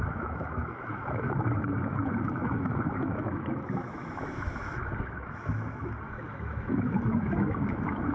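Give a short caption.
Scuba diver breathing underwater through a regulator, heard from close by.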